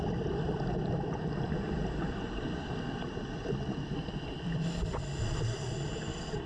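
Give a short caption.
Underwater ambience picked up through a diving camera: a steady rumbling hiss with a few constant tones.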